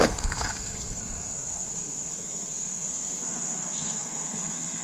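Insects, crickets by their sound, drone steadily in one high-pitched band. In the first second there is brief splashing and handling noise at the water's edge as a sunfish is let go.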